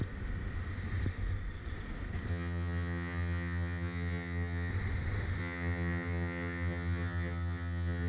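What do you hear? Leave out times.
Wind buffeting the microphone at skiing speed, over the steady hiss and scrape of skis carving on icy snow.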